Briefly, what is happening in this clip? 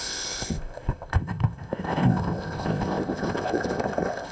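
A scuba diver breathing through a regulator underwater.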